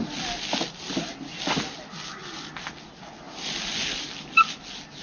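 Paint roller on an extension pole being worked up and down the wooden coop siding: repeated soft hissing strokes every second or two with a few light knocks. A brief high chirp sounds once a little before the end.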